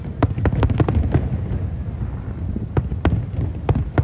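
Aerial fireworks display: shells bursting in a rapid series of sharp bangs and crackles over a continuous low rumble, with the cracks bunched in the first second and a half and again near the end.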